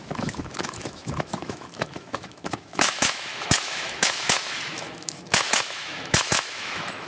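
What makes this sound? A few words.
rifle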